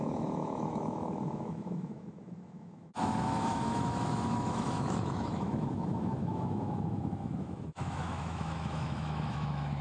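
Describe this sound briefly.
Motorcycle engine running at road speed, with wind rushing over the bike-mounted microphone.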